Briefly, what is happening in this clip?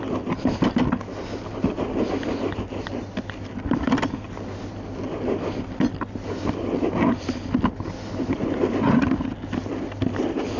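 Damp groundbait rubbed by hand through a wire-mesh riddle over a plastic bucket: a gritty rustling scrape with scattered sharp clicks. The riddling breaks up the wet lumps and spreads the moisture through the mix, making it fluffy for the method feeder.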